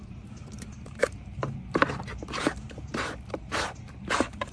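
Spoon scooping thick dog-food mash out of a pot into a bowl, scraping in a run of irregular strokes that starts about half a second in and comes faster toward the end.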